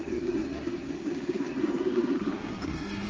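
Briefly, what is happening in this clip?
OMC 3.0-litre four-cylinder sterndrive engine running out of the water.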